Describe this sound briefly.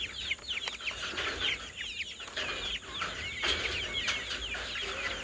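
A flock of young chickens peeping and chirping continuously in a dense stream of short, high, falling chirps, with a few brief knocks.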